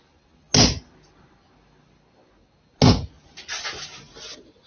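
Two steel-tip darts striking a bristle dartboard, about two seconds apart, each a short sharp thud.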